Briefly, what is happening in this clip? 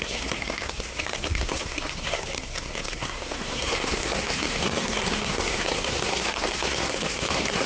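Steady rain.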